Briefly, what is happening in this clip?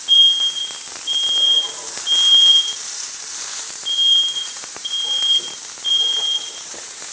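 Kitchen smoke alarm going off in its fire pattern.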